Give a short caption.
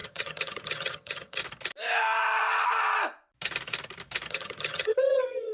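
Typewriter keys clacking in quick runs. The runs are broken by a few longer sliding sounds.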